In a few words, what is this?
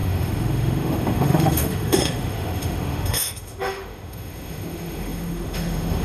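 bending machine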